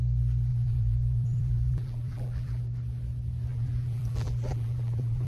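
A steady low hum, with a few faint clicks and rustles about four and a half seconds in and again near the end.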